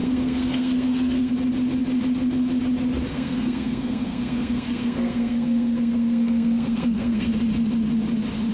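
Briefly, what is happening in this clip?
Alexander Dennis Enviro 200 single-deck bus heard from inside the passenger saloon, its engine and automatic drivetrain making a steady drone while under way.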